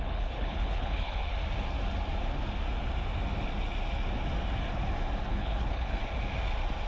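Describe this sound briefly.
Drift trike rolling and sliding downhill at about 50 km/h: a steady rumble of hard plastic-sleeved rear wheels on asphalt mixed with wind rushing over the camera.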